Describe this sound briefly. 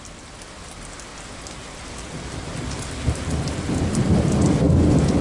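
Thunderstorm.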